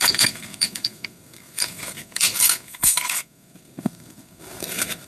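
Metal clicks and rattles of a pistol being handled, in two clusters, with a louder sharp click about two and a half seconds in.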